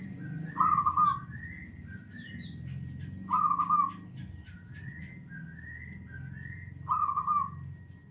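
Zebra dove (perkutut) singing: three loud, trilled cooing phrases spaced about three seconds apart. Behind them runs a quicker series of quieter, higher rising notes, and there is a brief patter of rapid ticks around the middle.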